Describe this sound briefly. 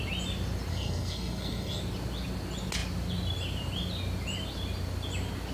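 Small birds chirping at intervals.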